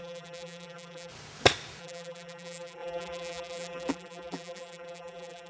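A golf club strikes a ball with one sharp click. About two and a half seconds later come two lighter knocks, about half a second apart.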